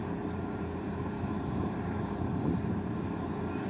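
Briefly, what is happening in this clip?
Diesel engines of two large tracked excavators running steadily under load during a pipe lift, a constant drone with a steady tone.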